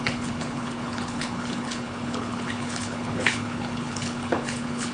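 Bare hands patting and pressing a raw ground-beef meatloaf mixture into a firm loaf: faint, scattered soft squishes and small clicks, over a steady low hum.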